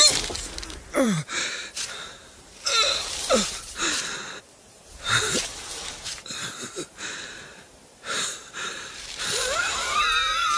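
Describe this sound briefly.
A sheep character's wordless voice: wheezy breaths and several short falling vocal sounds.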